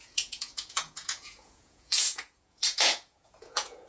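A beer can being opened: a few light handling clicks, then the ring-pull cracking open with a short, loud hiss of escaping gas about two seconds in and a second sharp crack-hiss about a second later.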